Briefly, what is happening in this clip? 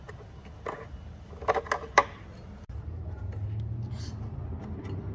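Scattered light clicks and taps of hands and metal tools working a timing belt onto the pulleys of a Subaru EJ20 engine.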